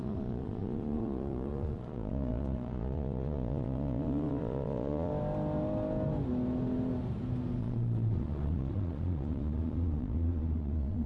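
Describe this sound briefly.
Car engine heard from inside the cabin under hard driving.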